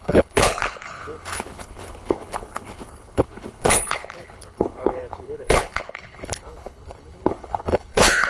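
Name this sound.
gunshot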